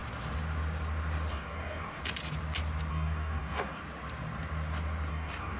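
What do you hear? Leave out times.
A low steady hum that drops out briefly now and then.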